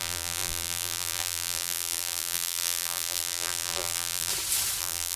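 Dry, ripe wheat stalks rustling and crackling as people wade through a wheat field, with many small crackles and a louder swell of hiss around the middle.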